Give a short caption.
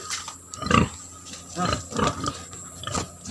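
White domestic pigs calling.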